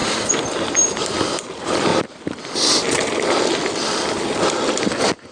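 Bicycle ridden over a dirt and gravel trail: a steady rush of tyre noise with frequent small clicks and rattles. The sound cuts out briefly twice, about two seconds in and near the end.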